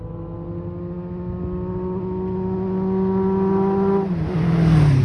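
Kawasaki GPZ inline-four motorcycle with a stainless aftermarket muffler riding past at steady speed: its engine note holds one pitch and grows louder as it approaches, then drops in pitch as it goes by about four seconds in, with a brief rush of noise, and fades away.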